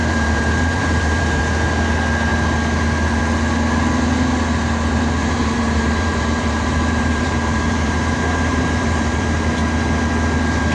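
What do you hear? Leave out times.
NABI 60-BRT articulated CNG bus standing at the stop with its engine idling.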